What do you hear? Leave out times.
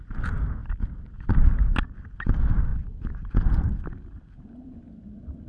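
Muffled underwater knocks and rumbling from a camera housing on a magnet-fishing rope as it is hauled up through the water and out.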